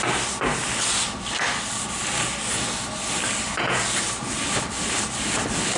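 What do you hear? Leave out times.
A household iron sliding back and forth over silicone release paper, a faint dry rubbing, heat-pressing a painting onto dry-mount film. A few light knocks come as the iron is shifted.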